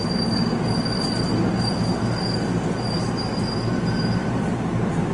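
Subway train running in a tunnel, heard from inside the car: a steady rumble of wheels and running gear, with a thin, high, steady wheel squeal that stops about four and a half seconds in.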